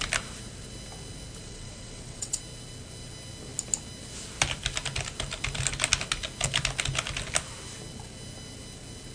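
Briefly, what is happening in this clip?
Typing on a computer keyboard in three quick runs of keystrokes, with a few separate clicks in the pauses between.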